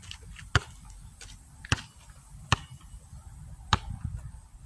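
Basketball bouncing on an asphalt court: a string of sharp, single thuds about once a second as it is dribbled.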